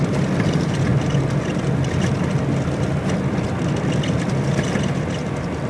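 A vehicle driving along a rough dirt road, heard from inside: a steady low rumble of engine and tyres, with faint scattered ticks and knocks.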